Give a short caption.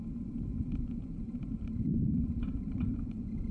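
Low, uneven rumble of a car driving slowly, picked up by a camera mounted outside on the bonnet.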